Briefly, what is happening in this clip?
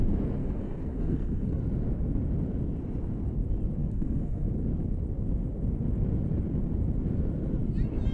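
Wind rushing over the camera microphone from a paraglider's airspeed in flight: a steady, loud low rumble of buffeting.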